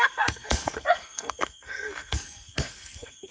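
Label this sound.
roman candle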